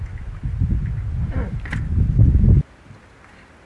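Low, uneven rumble of wind on the microphone, with a couple of faint clicks as a bicycle wheel is being taken off. The sound drops away abruptly about three seconds in, leaving near silence.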